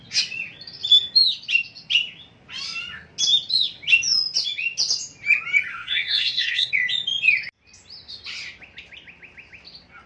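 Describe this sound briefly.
Oriental magpie-robin (kacer) singing a fast, varied run of whistles, trills and sharp chirps.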